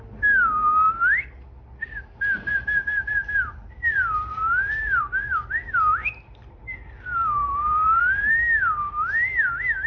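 A person whistling in four wavering phrases of clear high notes that slide up and down, with a fluttering held note in the second phrase and quick trills near the end.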